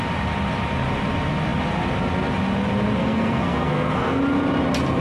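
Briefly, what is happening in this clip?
2008 Gillig Low Floor transit bus running, its Cummins ISL diesel with Voith D864.5 automatic transmission, over a steady whine.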